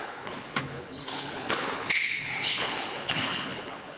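Court shoes squeaking and thudding on a hardwood squash court floor: several short high squeals mixed with footfall thumps.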